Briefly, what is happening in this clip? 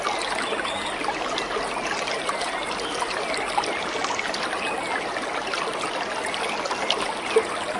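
Steady rush of water from a waterfall and rocky stream, with a few short bird-like chirps.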